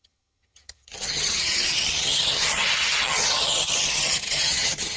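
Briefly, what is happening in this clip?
Velcro (hook-and-loop) patches and strips being peeled apart by hand, ripping one after another. Several short rips come first.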